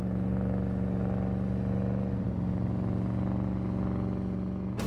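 Porsche Cayenne SUV engine running at a steady, unchanging pitch under heavy load as it tows a 285-tonne Airbus A380. It makes a constant low drone.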